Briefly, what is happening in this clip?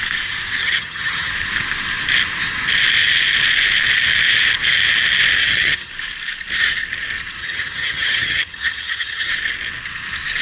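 Skis hissing and scraping over snow on a fast downhill run, in waves that swell and fade with the turns, with wind rumbling on the microphone.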